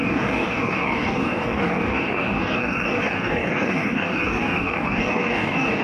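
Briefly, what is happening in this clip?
1950s David Bradley chainsaw's two-stroke engine running steadily on its freshly rebuilt carburetor.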